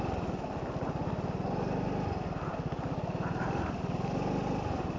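Motorcycle engine running steadily at low speed, an even, rapid putter.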